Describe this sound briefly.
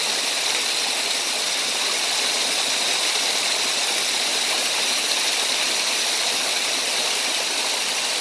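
Waterfall pouring and splashing onto rocks into a shallow pool, a loud, steady rush of water.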